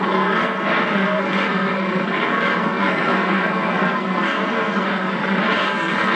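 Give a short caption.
Engines of a pack of flat-track racing motorcycles running together, a steady mass of overlapping engine sound.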